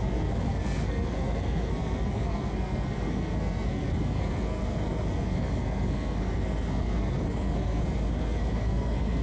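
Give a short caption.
Inside a car's cabin while driving on a snow-covered road in strong wind: a steady rumble of road and wind noise.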